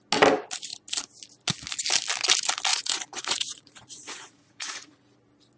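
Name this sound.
card pack wrapper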